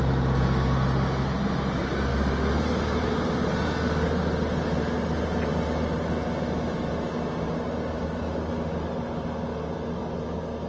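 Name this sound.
utility vehicle engine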